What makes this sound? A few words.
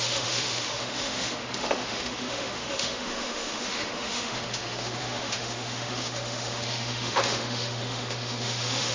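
kitchen prep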